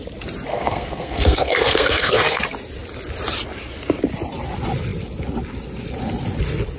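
Water sloshing and dripping as a mesh keep net holding a few small fish is moved in and out of the lake water by hand, with the loudest splashing about one and a half seconds in and a few smaller splashes after.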